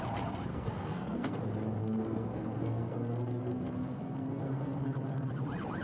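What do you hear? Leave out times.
Police cruiser's engine running hard in pursuit, heard from inside the car.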